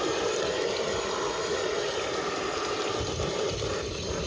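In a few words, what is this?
blow torch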